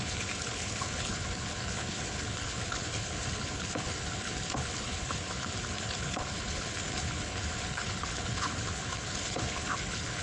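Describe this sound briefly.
Meat sizzling in a frying pan on a portable gas stove, with a kitchen knife chopping on a plastic cutting board.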